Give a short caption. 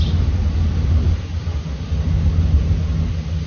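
Steady low outdoor rumble, with a few short, high, falling chirps over it.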